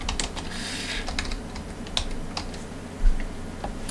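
Typing on a computer keyboard: a quick run of keystrokes that thins out after about two seconds. A single dull low thump comes near the end.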